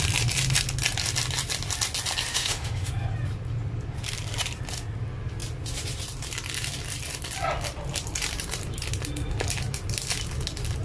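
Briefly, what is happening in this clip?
Small plastic instant-noodle seasoning sachets crinkling and rustling in the hands as they are torn, shaken and squeezed out, in many short sharp crackles.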